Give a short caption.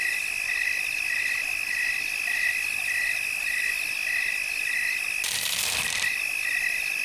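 Night-time cricket chorus.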